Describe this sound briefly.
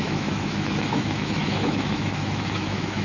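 Steady low hum and hiss of an old optical film soundtrack, with a few faint scattered clicks.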